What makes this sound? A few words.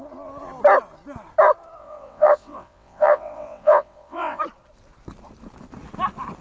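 dog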